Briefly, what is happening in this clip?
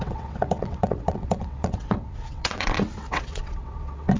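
Light knocks, clicks and rubbing as a saw blade and wooden handle are handled on a wooden table.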